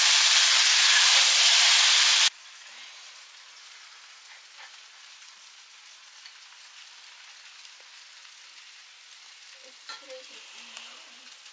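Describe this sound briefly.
Food sizzling in hot oil in a pan as it is stirred. The sizzle swells in steps to a loud, even hiss.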